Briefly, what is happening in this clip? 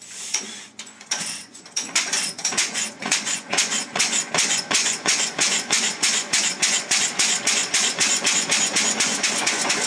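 A Fairbanks Morse 6 hp single-cylinder stationary engine starting: a few irregular sharp strokes.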